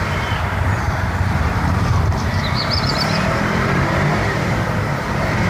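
Motorcycle engine approaching from a distance, a low hum that grows louder near the end. A bird chirps briefly about two and a half seconds in.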